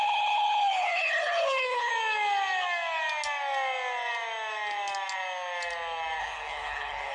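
Police car siren wail: the steady tone holds for about a second, then slowly falls in pitch and fades away. A few faint clicks come from the die-cast toy car being handled.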